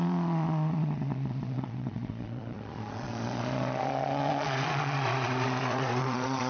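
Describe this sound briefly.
Historic rally cars driven hard one after another, among them a Renault 5 Turbo, an Opel Ascona 400 and a SEAT 1430. Their four-cylinder engines rev high and shift through the gears.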